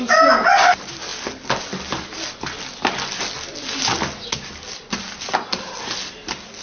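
Hands kneading soft, sticky bread dough worked with shortening in a plastic bowl: a long run of irregular squelches and slaps. A brief high-pitched call sounds near the start.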